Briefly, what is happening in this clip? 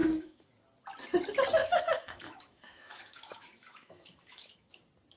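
Water splashing and sloshing in a filled bathtub as a small monkey swims and a child paddles beside it, in irregular bursts.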